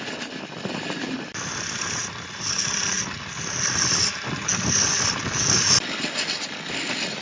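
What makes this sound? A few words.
wood lathe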